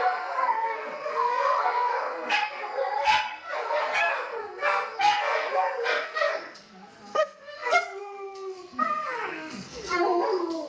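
Several dogs and wolf hybrids howling together, many voices overlapping. Sharp yips break in among the howls, and near the end single howls slide down in pitch and the chorus thins out.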